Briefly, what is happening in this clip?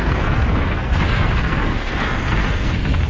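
Wind rushing over an action camera's microphone as a Canyon Strive enduro mountain bike descends a rocky dirt trail at speed, with the tyres rolling and the bike rattling over the ground.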